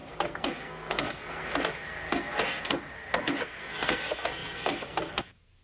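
Light knocks of carpentry work on timber roof rafters, hammer-like, about three a second and fairly even. They stop suddenly just before the end.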